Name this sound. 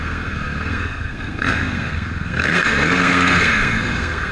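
motorcycle engine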